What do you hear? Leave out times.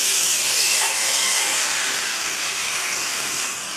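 Cooked pinto beans in their liquid poured into hot melted lard in a stainless steel pot, sizzling loudly as they hit the fat.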